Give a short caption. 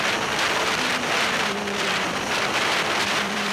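Motorcycle riding at road speed: loud wind rushing over the microphone over a steady engine note that shifts up and down in pitch several times as the speed changes.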